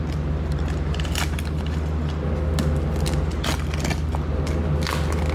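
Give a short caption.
Trading cards and their foil pack wrapper being handled.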